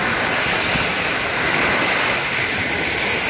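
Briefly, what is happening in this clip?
Small waves breaking and washing up a sandy beach.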